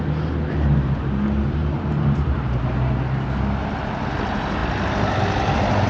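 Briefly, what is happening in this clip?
A camper van's engine running close by with a steady low hum.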